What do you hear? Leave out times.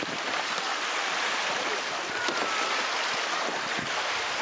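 Steady wind noise on the microphone over splashing water from kayak paddles working in a pool.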